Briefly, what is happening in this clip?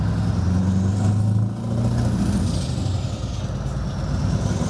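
Scania 164L 580 16-litre V8 truck engine with an open exhaust, heard from inside the cab while driving: the deep engine note climbs under acceleration and falls away briefly at several gear changes of its OptiCruise gearbox.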